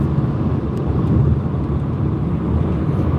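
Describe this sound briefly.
Steady road noise heard inside a car's cabin at highway speed: tyre and engine drone with a strong low hum.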